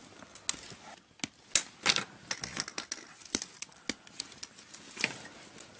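Irregular small clicks, taps and light rustling of hands handling small parts and equipment at close range.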